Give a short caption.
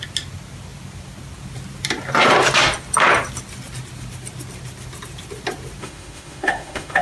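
Scattered small metal clicks and scrapes of a screwdriver working the hose clamps on an engine's rubber fuel line.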